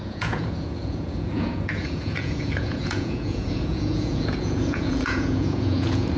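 AA batteries being handled and fitted into the battery compartment of a plastic wireless mouse: a few sharp clicks and taps, the loudest about four and a half seconds in as the second battery goes into place.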